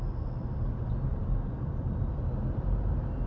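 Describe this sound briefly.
Car driving at low speed, heard from inside the cabin: a steady low rumble of engine and tyres on the road.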